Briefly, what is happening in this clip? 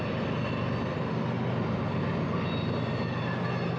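Freight train of coal hopper cars rolling past close by: a loud, steady rumble of wheels on the rails over a low, steady diesel locomotive hum.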